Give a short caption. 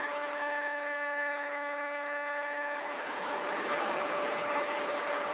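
Onboard audio of a flying radio-controlled FPV aircraft: a steady electric hum of several fixed tones over a rushing noise that swells and fades with the flight.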